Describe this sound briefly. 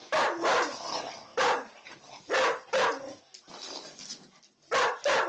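Clumber spaniel barking at another dog in rough play: a run of short, loud barks in quick clusters.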